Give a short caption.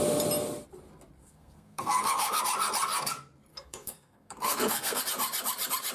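Forced-air charcoal forge.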